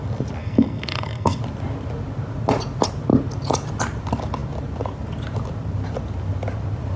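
Plastic bottle of white school glue being squeezed hard to empty it into a glass dish: scattered soft clicks, crackles and wet pops from the flexing bottle and the glue and air spurting from its nozzle, one louder pop nearly three seconds in.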